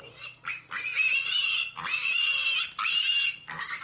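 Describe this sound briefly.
A piglet squealing loudly while it is held up and carried by hand.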